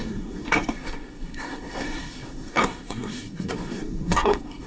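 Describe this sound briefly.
Pots, dishes and utensils clattering during cooking.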